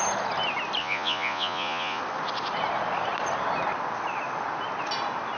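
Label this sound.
tennis ball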